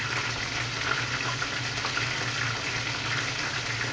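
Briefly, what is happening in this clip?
Shrimp tempura sizzling and crackling in a pot of hot deep-frying oil, over a steady low hum.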